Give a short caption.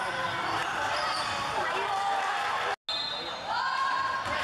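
Basketball game in an echoing sports hall: the ball bouncing on the wooden court under the shouting of young players and spectators.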